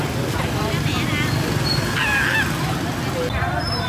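Busy street ambience: scattered voices from a crowd over the steady low hum of motorbikes riding past.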